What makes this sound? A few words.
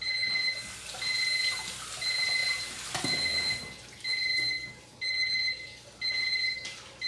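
oven timer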